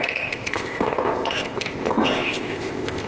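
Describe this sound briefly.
Tennis rally on a hard court.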